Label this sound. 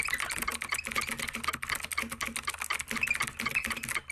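keyboard typing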